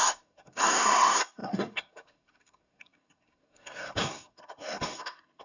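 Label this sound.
cordless drill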